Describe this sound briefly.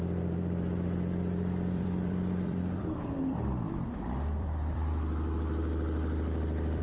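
Diesel engine of a 1984 Peterbilt 362 cab-over truck running steadily under load, heard from the trailer behind its twin exhaust stacks, over road and wind noise.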